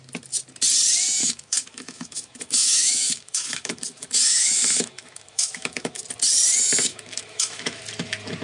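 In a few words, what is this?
electric screwdriver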